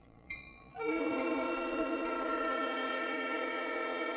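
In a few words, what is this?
locomotive horn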